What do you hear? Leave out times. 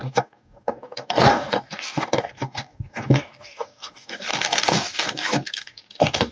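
A box of trading cards being torn open by hand: its packaging crackles and snaps.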